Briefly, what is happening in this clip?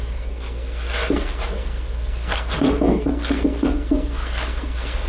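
Soft, irregular rustling and tapping of hands working a damp deer hide, pressing clay up into the ear.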